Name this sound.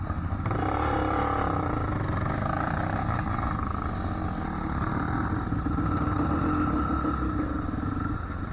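motorcycle engine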